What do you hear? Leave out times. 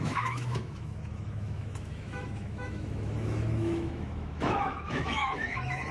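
Car tyres squealing as a sedan spins its wheels in a smoky burnout, over the low running of its engine.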